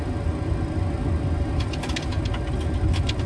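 Boeing 737-800 flight deck while taxiing: a steady low rumble from the idling engines, with a faint steady hum over it. About one and a half seconds in comes a quick run of light clicks, lasting a second or two.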